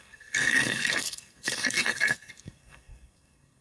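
Handling of a rusted metal kettle fragment on a rock: two short scraping clinks as it is picked up, the second ending about two and a half seconds in.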